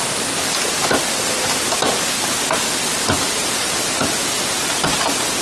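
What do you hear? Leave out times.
Scattered small clicks and light taps of plastic parts and connectors as ribbon cables inside a Sony Vaio F series laptop are unlatched and handled, at irregular intervals.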